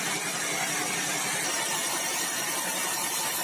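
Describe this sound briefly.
Sawmill band saw running steadily while its blade rips a length of keruing hardwood, a continuous loud machine drone with a hiss of cutting on top.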